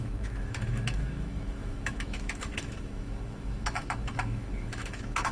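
Typing on a computer keyboard: irregular runs of key clicks, with a few louder clicks near the end.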